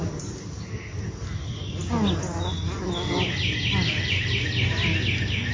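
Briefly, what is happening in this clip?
Honey bees buzzing at the hive entrance as they fly in and out, a faint, wavering hum.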